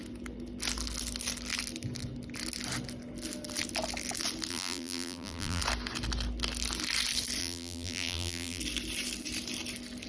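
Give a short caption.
Plastic lollipop wrapper crinkling and crackling irregularly as fingers twist and peel it off the sweet.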